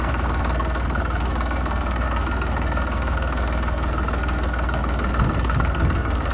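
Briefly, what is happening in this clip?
Tractor engine idling steadily, a continuous low rumble that does not change.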